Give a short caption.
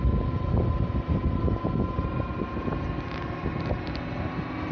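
Engine and road noise of a moving vehicle, with wind buffeting the microphone.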